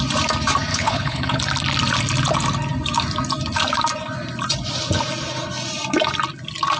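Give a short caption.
Hands splashing and swishing in a basin of cement-clouded water while a soaked lump of pure cement is dipped and crumbled apart, with many small wet splashes and drips.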